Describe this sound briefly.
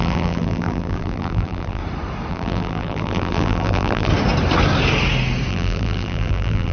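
Road traffic: a steady rumble with four vehicles passing one after another, each swelling and fading.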